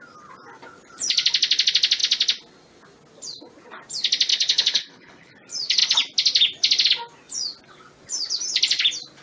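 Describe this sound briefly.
Ciblek gunung (a mountain prinia) singing.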